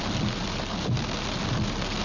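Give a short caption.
Steady rain hissing on a car's windows and body.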